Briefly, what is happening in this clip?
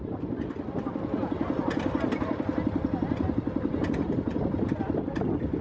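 Tractor engine running under way with a fast, even chugging beat, while the trailer rattles and clanks over a bumpy dirt road.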